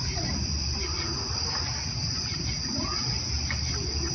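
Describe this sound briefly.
Night insect chorus, a steady high trill that does not change, with a few faint clicks.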